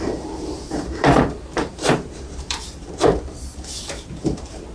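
Foam RC model jet's main wing being fitted into the fuselage: a few soft knocks and rubs of foam and plastic parts, the loudest about a second in.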